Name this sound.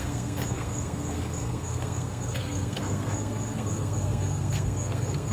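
insect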